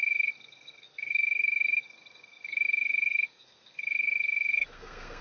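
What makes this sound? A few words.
call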